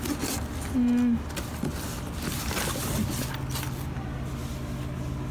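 Cardboard boxes and plastic bags being handled and shifted by hand: rustling and scraping of cardboard and plastic, loudest at the start, with scattered small knocks.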